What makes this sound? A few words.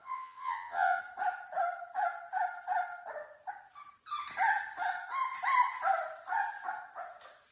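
puppy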